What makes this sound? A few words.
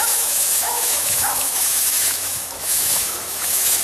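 dog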